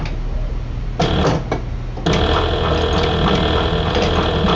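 Sailrite Fabricator industrial walking-foot sewing machine starting up about two seconds in and running at a slow, steady speed, stitching through a thick stack of denim layers. A couple of light clicks come just before it starts.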